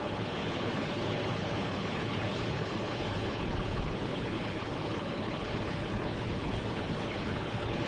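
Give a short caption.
Steady running noise of an idling emergency vehicle's engine.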